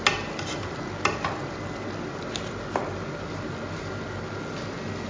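Wooden spatula stirring chicken pieces with shallots and coconut in a non-stick pot, with a handful of light knocks and scrapes against the pot. Under it runs a soft steady sizzle from the pot on the flame.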